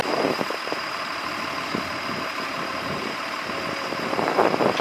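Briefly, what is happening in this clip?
Heavy construction equipment engine running at a work site, with irregular short bursts of noise from shovel and fill work.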